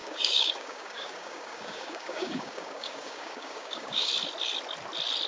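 A splash at the very start, then faint running river water with a few short high buzzes from a fly reel's ratchet drag as a hooked Atlantic salmon pulls line.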